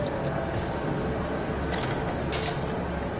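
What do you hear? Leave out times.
Rotary bottle filling and foil-sealing machine running: steady mechanical clatter of the indexing starwheel and filling heads.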